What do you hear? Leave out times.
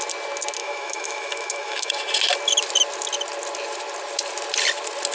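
Hands rolling play dough into ropes between the palms and laying them on a wooden tabletop: faint, scattered soft taps, rubs and clicks.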